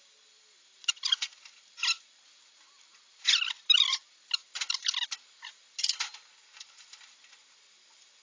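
Several short rustles and scrapes, clustered between about one and six and a half seconds in: paper letter templates being slid about and rearranged on a steel worktable.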